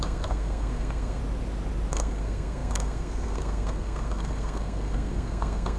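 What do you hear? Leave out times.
Computer keyboard typing and mouse clicks: scattered, irregular keystrokes and clicks while parameter names are entered in the software, over a steady low hum.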